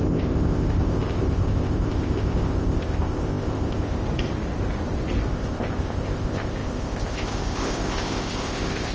Berlin: Vermessungspunkt Maybachufer / Bürknerstraße - Klangvermessung Kreuzkölln ::: 16.12.2010 ::: 01:23
Berlin, Germany, 16 December 2010